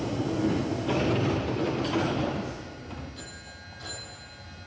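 Hankyu 7300-series electric train standing at the platform as its doors close, with a rumbling, clattering noise that fades after about three seconds. Two faint short high tones follow.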